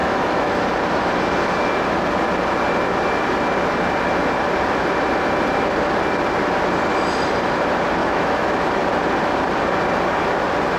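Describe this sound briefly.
A standing Taiwan Railway E400-series electric locomotive running its on-board equipment, a steady mechanical hum with a high whine.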